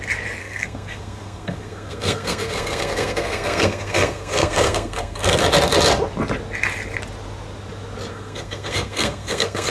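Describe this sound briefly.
An 18th-century-pattern hand chisel paring shavings from the edge of a hardwood block, pushed by hand in runs of short scraping strokes with brief pauses between runs. A faint steady low hum lies underneath.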